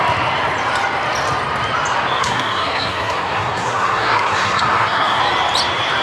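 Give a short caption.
Volleyball play in a large echoing hall: repeated sharp ball contacts and bounces on the court, with players and spectators calling out over a steady background hubbub.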